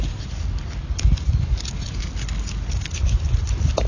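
Dry crackling and rustling of dried red chillies and a thin plastic bag being handled by hand, with a sharp click about a second in and another near the end.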